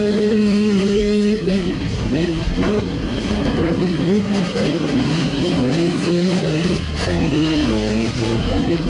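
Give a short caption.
Off-road motocross bike engines revving hard at a race start, the onboard bike's engine loudest, its pitch climbing and dropping again and again with throttle and gear changes, other bikes running close by.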